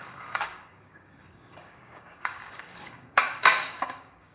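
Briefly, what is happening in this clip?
Kitchen knife slicing through a steamed, rolled colocasia-leaf roll.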